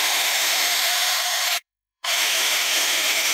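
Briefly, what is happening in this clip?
Restored Hiroshima 100 V electric chainsaw running at speed, its motor and chain making a steady whir in several stretches broken by sudden stops.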